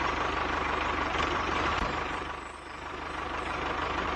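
Engine running steadily with an even low beat, dipping briefly in loudness a little before three seconds in.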